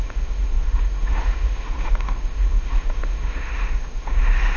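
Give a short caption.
Wind buffeting the camera microphone as a steady deep rumble, with water lapping and splashing against the jet ski's hull in short hissy patches and small clicks and taps throughout.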